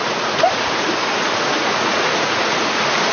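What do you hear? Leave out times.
Fast-flowing stream water rushing and splashing between the stone piers of a small sluice, a steady, even rushing noise.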